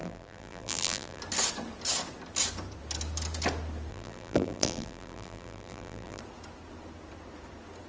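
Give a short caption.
3/8-inch hand ratchet with an extension and 14 mm socket clicking in short runs as it undoes a bracket bolt, with metal clinks of the tool against engine parts.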